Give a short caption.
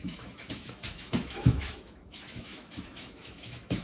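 Dogs wrestling in play: scuffling and dog vocal sounds coming in short irregular bursts.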